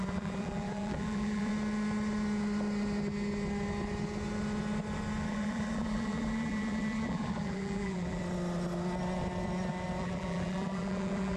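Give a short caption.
Rotax Max Senior 125 cc two-stroke kart engine at full racing revs, heard onboard the kart.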